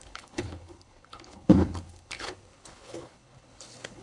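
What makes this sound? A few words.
masonry scraping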